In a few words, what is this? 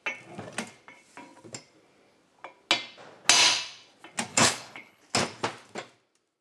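hammer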